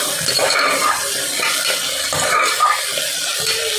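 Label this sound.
frying food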